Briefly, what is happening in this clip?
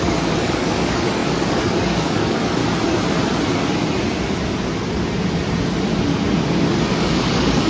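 Istobal M'Start rollover car wash running its brush wash: spinning brushes and water over a car, a loud, steady rush of noise.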